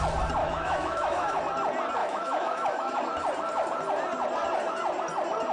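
Emergency vehicle siren sounding a rapid yelp, its pitch sweeping up and dropping back about three times a second.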